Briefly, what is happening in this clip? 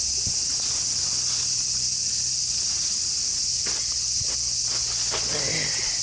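Steady high-pitched chorus of insects, unbroken throughout.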